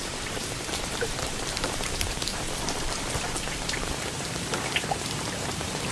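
Rain pattering on standing water, with many separate drops landing. A heavier, lower rumble under it for a few seconds cuts off suddenly about four seconds in.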